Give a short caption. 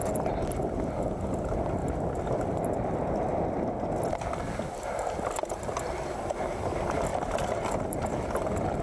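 Mountain bike descending a dirt singletrack, heard through an action camera's microphone: a steady, loud, rough rumble of wind and tyres on the trail, with scattered rattles and knocks from the bike.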